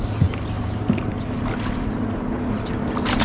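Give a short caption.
A hooked bass splashing and thrashing at the water's surface in four short bursts.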